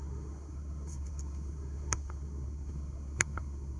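A small flat-four car engine idles with a steady low hum. Over it come two sharp clicks about a second and a half apart, each with a softer click just after: buttons pressed and released on the keypad of a handheld OBD-II scan tool.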